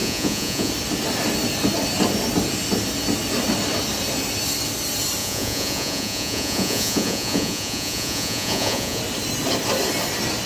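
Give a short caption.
Steady hiss of workshop machinery, with scattered knocks and scrapes of hand tools working on a twin-lobe (Roots) compressor.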